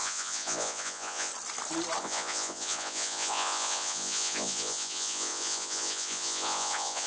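Water gushing steadily from a garden hose and splashing over a man's face and onto concrete, rinsing out pepper spray.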